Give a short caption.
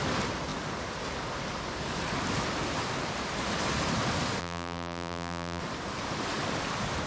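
Sea waves breaking and washing up the beach.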